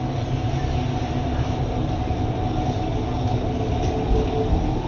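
Interior of an MTR East Rail Line R-Train electric multiple unit pulling away from a station. The car gives a steady low rumble with a whine over it, and the whine rises in pitch near the end as the train gathers speed.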